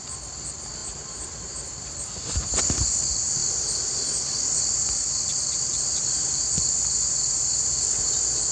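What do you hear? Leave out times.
A chorus of insects trilling steadily: a high, thin drone with fine rapid pulses.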